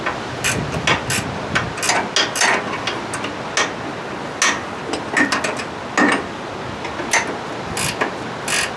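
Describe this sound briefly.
Sharp metallic clicks and clinks, irregular, single and in short clusters, from hand tools worked on the rusty steel mounting hardware of a snow plow being bolted onto a garden tractor.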